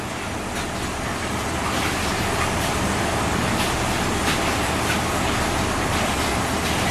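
Steady background rumble and hiss, with a few faint taps of a knife on a cutting board.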